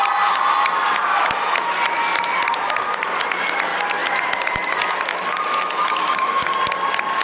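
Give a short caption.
Audience cheering and applauding: many high-pitched voices hold long shouts over a steady patter of clapping.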